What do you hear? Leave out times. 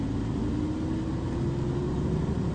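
Running sound of a Nissan Diesel KC-UA460HSN city bus, heard on board.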